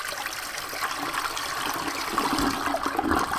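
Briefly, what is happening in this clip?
Toilet flushing.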